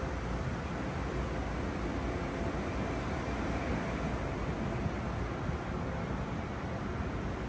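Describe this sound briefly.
Steady, even rush of a running conveyor car wash tunnel: water spraying from the arches and cloth wash brushes spinning on the cars. A faint steady hum sits under it.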